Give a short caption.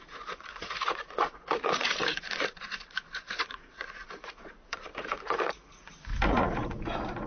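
A fishing lure's hard plastic blister pack being worked open with a knife and handled: irregular crinkling, crackling and sharp plastic clicks.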